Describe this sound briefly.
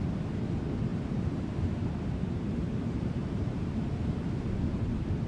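Steady rush of water pouring over a low, wide river waterfall (Brooks Falls) and its rapids, an even, unbroken sound weighted to the low end.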